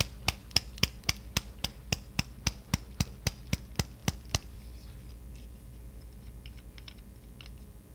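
A nail polish bottle being shaken: its mixing ball clicks against the glass in a steady run of sharp clicks, about four a second, that stops about four and a half seconds in. A few fainter clicks follow.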